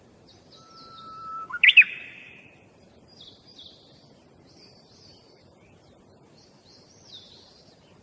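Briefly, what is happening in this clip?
Small birds chirping in short, repeated high phrases.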